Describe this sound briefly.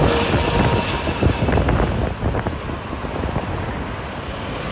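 Boeing 777 jet airliner passing low on its landing approach.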